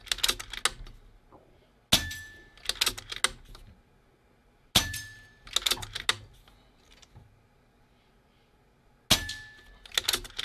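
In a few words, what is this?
air rifle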